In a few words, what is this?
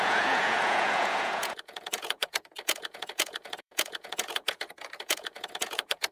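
crowd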